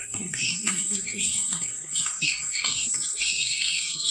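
Small birds chirping in short, repeated calls over a steady high-pitched insect drone.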